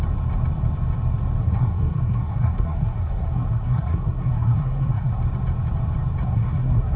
Boat crossing 8900 Vila Real de Santo António, Portugal - Boat crossing to Ayamonte
Boat crossing from Vila Real de Santo António to Ayamonte. 3 piezos attached to the outdoor seats and metal top rail of the boat, capturing the motor and resonance of the boat. Recorded into a SD mixpre6, Mixed in post to stereo.